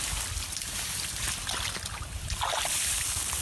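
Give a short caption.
Legs and hands squelching and sloshing through shallow mud and water, with a few short splashy squelches over a steady low rumble.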